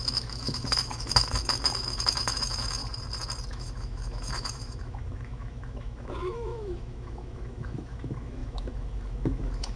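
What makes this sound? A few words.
cat toy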